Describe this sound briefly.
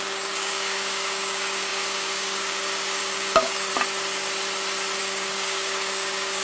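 Homemade miniature cut-off saw, a small electric motor spinning a cutting disc, sawing through a thin wooden branch. It makes a steady whine that slowly sags in pitch under load.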